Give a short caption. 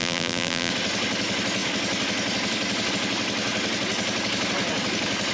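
A small engine running steadily at an even, rapid idle, loud and close, with no change in speed.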